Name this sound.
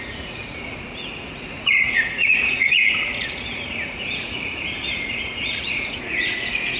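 bird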